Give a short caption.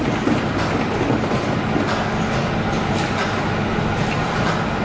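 Automatic transformer soldering line running: a steady mechanical din with a constant low hum and scattered faint clicks as its conveyor moves rows of small transformers along.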